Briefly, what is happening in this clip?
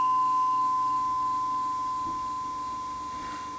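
The long ring of a single strike on a small bowl bell: one clear steady tone over a fainter lower hum, fading slowly and evenly.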